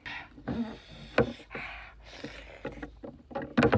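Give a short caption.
Close-up eating sounds: wet chewing and lip smacks with irregular sharp clicks, along with fingers mixing rice and curry on a tray.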